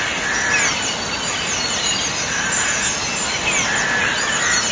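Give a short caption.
Birds chirping, short calls repeating over and over above a steady background hiss.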